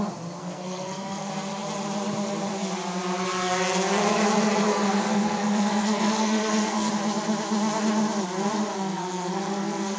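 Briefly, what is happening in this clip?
Tarot X6 hexacopter's six motors and propellers droning in flight, a steady multi-toned hum whose pitch bends up and down several times as the motor speeds change.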